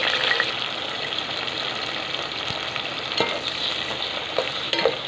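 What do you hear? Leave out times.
Cut okra sizzling in hot oil in a metal pot.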